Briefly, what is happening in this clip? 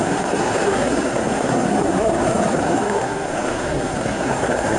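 Baltic Sea surf washing steadily onto a sandy beach, small waves breaking and foaming at the shoreline.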